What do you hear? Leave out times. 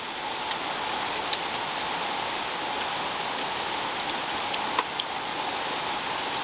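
Steady rain falling, a continuous even hiss.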